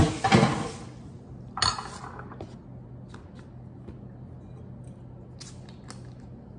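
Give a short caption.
Kitchen clatter as ramen noodles are mixed in a glass bowl.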